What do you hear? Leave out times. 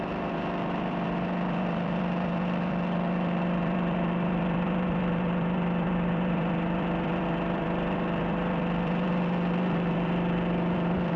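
Westland-Sikorsky S-51 helicopter's piston engine and rotor running steadily in a hover, with a constant engine hum.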